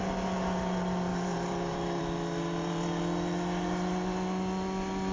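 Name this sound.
motorcycle engine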